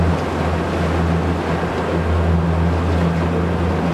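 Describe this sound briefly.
Boat's outboard motor running at a steady cruise, a constant low hum, with water rushing past the hull.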